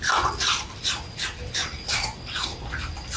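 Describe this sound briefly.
Welsh Corgi puppy chewing pieces of apple: a quick series of quiet, crisp crunches.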